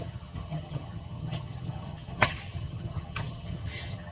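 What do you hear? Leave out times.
Steady high-pitched drone of insects in the trees.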